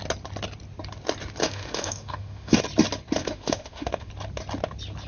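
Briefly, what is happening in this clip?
A dog crunching dry kibble from a stainless steel bowl: a fast, uneven run of sharp crunches and clicks.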